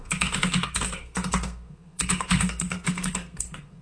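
Computer keyboard typing: quick runs of keystrokes, with a short pause about two seconds in before the typing resumes.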